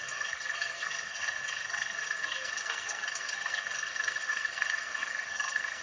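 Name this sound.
bird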